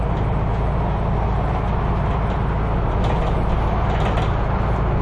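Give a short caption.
Cabin sound of a MAN Lion's City G articulated city bus under way: the engine and drivetrain run steadily over road noise, with scattered clicks and rattles from the interior.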